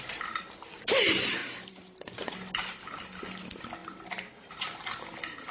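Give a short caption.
A metal fork clinking and scraping against a ceramic plate in scattered knocks and clatters.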